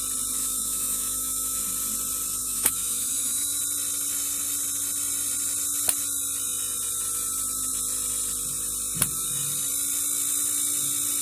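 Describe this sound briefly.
Small brushed DC motor running unloaded off a homemade transformer power supply: a steady whine with a high brushy hiss, its pitch stepping slightly up and down a few times, with a low steady hum underneath and a few faint clicks.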